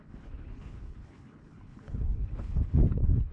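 Wind buffeting the camera microphone, a low rumble that swells into a stronger gust a little past halfway.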